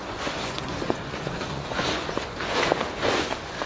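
Nylon camouflage pouches and webbing rustling as they are handled and turned, with a few light clicks from the plastic connectors.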